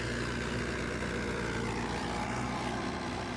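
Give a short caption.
Mahindra 575 tractor's diesel engine running steadily under load as its rear rotavator churns dry soil.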